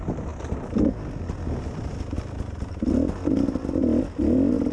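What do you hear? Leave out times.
Beta two-stroke enduro motorcycle ridden hard along a forest trail, the engine revving up and falling back again and again as the throttle is opened and shut. A few sharp knocks from the bike over rough ground.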